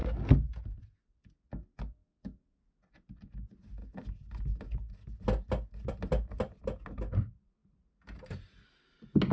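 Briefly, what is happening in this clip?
Plastic housing of a Challenge electric hedge trimmer being handled and set down on a workbench, giving irregular clunks, knocks and clicks as it is screwed back together with a screwdriver.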